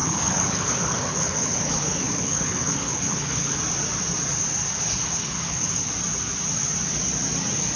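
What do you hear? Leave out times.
Steady outdoor background noise: a continuous high-pitched hiss over a low, shifting rumble, with no distinct event standing out.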